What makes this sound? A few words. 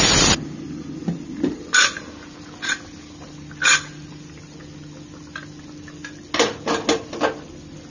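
pressure cooker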